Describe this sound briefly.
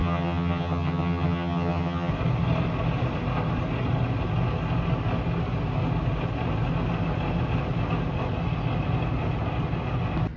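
Low, steady engine rumble of motor yachts under way.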